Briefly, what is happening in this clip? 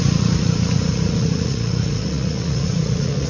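Outdoor forest ambience.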